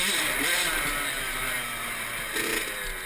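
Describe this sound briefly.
Kawasaki KX65 two-stroke single-cylinder dirt bike engine revving hard under way.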